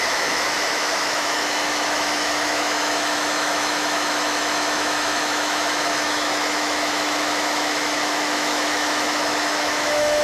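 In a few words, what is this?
router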